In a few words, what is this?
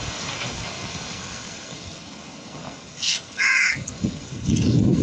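animal call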